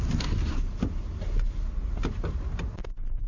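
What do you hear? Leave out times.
Driver climbing out of a Toyota AE86.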